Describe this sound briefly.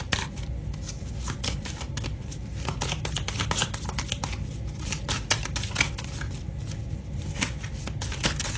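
Oracle cards being shuffled and handled over a table: a continuous run of soft papery rustles, flicks and small taps.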